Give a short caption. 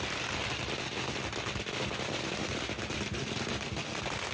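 A long string of firecrackers going off in a continuous, rapid crackle of bangs at a steady level.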